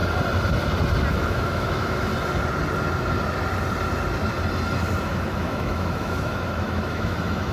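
Bimo rice combine harvester running steadily while it harvests, an even mechanical drone with a constant high whine over a low rumble.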